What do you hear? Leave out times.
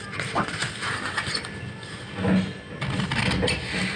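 Long-bladed tailor's scissors cutting through stiff paper in a series of irregular snips.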